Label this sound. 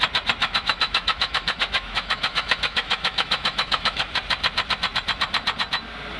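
hydraulic breaker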